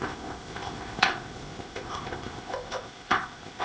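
Sharp clicks of carbon-fibre frame parts knocking together as a drone arm is handled and fitted to the frame plate: one about a second in, a couple of fainter ones, and two more near the end.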